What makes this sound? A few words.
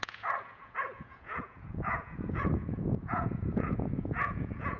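dog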